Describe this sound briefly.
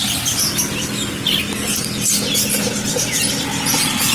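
Parrots in the aviaries chirping and calling in many short, sharp notes, over a steady, louder low mechanical hum.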